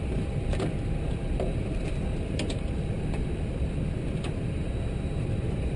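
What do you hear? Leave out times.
Steady low rumble and hiss inside an Airbus A320 cockpit as the airliner taxis.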